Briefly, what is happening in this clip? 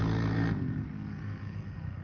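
Two Can-Am ATVs accelerating hard off a drag-race launch, their engines revving with pitch rising and falling.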